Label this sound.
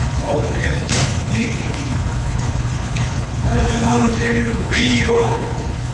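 male voice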